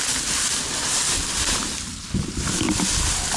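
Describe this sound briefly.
Tall grass rustling and brushing as someone walks through it.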